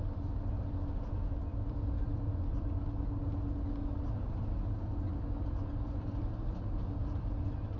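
Steady road and engine rumble inside the patient compartment of a moving ambulance, with a steady hum that fades about four and a half seconds in and returns near the end.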